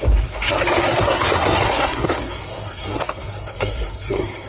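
Plastic screw cap twisted off a drinks carton with a run of small crackling clicks, then chocolate coconut milk poured from the carton into a glass tumbler near the end.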